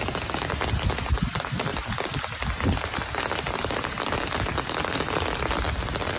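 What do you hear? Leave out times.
Steady rain falling onto floodwater covering a street, countless drops splashing on the water surface.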